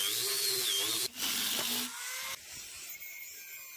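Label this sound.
angle grinder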